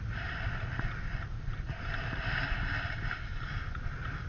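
Inside the cabin of a 2005 BMW E90 320i with its 110 kW four-cylinder engine, driving on a snow-covered road: a steady low engine and road rumble under a rushing hiss of tyres on snow and slush that swells and fades.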